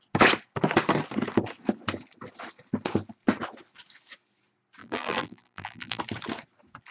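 Packaging of a trading-card box being handled and opened: plastic wrap crackling, with cardboard scraping and knocking, in irregular bursts. There is a short break about four seconds in.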